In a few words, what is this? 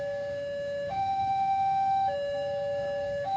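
level crossing alarm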